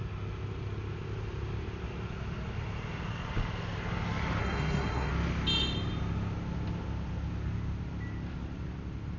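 Steady low rumble of a motor vehicle, swelling as it passes about halfway through. Just before the peak fades there is one brief high-pitched squeak.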